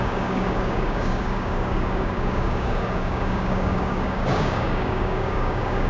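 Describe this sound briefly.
Steady running noise of a car-service workshop: a constant machine hum under an even hiss.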